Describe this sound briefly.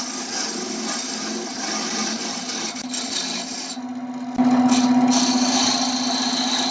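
Wood lathe running while a scraper cuts into a spinning glued-up wooden blank: a continuous rasping, scraping noise peppered with small clicks of chips and shavings, over the lathe's steady hum.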